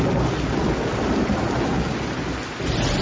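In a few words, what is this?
thunderstorm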